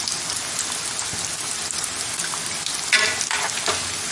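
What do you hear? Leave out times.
Bread-crumb-coated veg burger patties (tikkis) deep-frying in hot oil in a kadhai.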